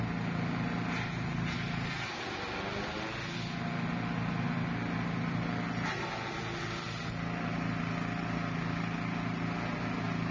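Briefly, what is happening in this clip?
Small stationary engine driving a grass chaff cutter, running steadily while napier grass is chopped. Several times the engine note sags briefly and recovers as a bundle of grass is fed into the blades and loads it.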